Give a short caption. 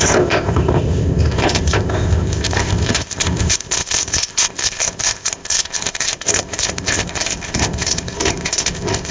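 Ratchet strap being tightened: the metal ratchet buckle's pawl clicks as the handle is worked back and forth to tension the cargo strap.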